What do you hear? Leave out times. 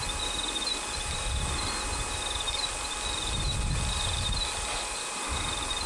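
Insects chirping outdoors in a steady run of short, high, repeated chirps.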